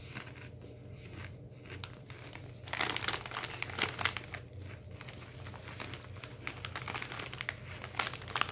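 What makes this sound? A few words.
chip bag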